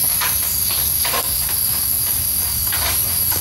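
A puppy chewing and mouthing a string, heard as a few faint, scattered soft clicks and rustles, over a steady high-pitched hum.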